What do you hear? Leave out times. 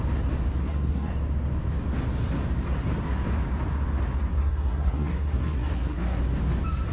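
Freight train of tank cars rolling across an elevated steel trestle: a steady, loud low rumble with scattered clicks from the wheels.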